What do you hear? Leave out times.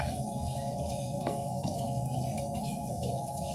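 Chopped garlic sizzling in hot oil in a nonstick pan, with a slotted spoon scraping and tapping against the pan now and then.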